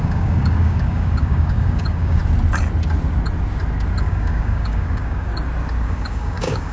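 Road noise inside a moving car's cabin: a steady low rumble, with a couple of faint clicks.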